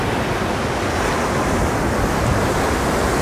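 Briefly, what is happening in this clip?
Surf on a sandy beach: small waves breaking and washing up the shore in a steady rush.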